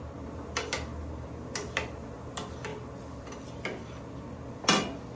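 A spatula knocking lightly against a stainless steel pan of boiling pretzel bites: about eight small, irregular clicks, the loudest one near the end, over a low steady hum.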